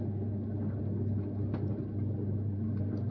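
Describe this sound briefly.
Semi-automatic washing machine's motor humming through a wash cycle.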